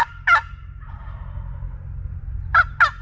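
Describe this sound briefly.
Turkey yelping.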